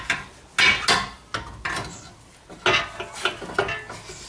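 Irregular metal clanks and knocks from a new lower control arm being manoeuvred into the front suspension, its ball joint being worked up into the knuckle.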